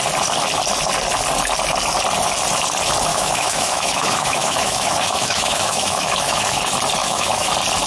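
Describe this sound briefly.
A pot of soup boiling, a steady bubbling hiss with a dense fine crackle.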